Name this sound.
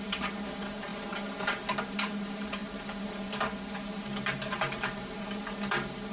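computer keyboard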